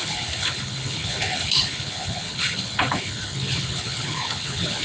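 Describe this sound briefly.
Small clicks, taps and light knocks of hands and hand tools on metal and rubber parts as the reservoir hose is refitted to a Nissin rear brake master cylinder and clamped with pliers.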